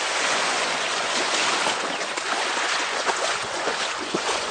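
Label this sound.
ocean waves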